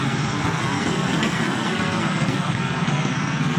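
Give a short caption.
Mixed road traffic on a steep uphill: truck, car and motorcycle engines running steadily as the vehicles pass close by.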